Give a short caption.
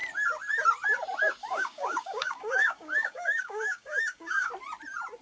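A litter of two-week-old white golden retriever puppies whimpering and squeaking.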